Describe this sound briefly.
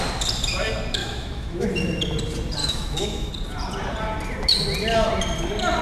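Badminton doubles rally in a large hall: sharp cracks of rackets striking the shuttlecock at irregular intervals, with footsteps and shoe squeaks on the wooden court floor, all echoing in the hall.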